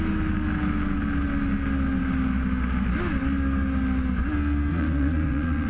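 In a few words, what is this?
motorcycle engine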